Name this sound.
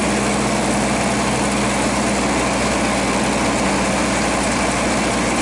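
light aircraft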